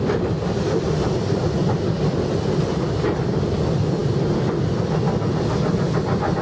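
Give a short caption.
Steady running noise in the cab of steam locomotive B3 No.130 under way, with the wheels clattering over the rails.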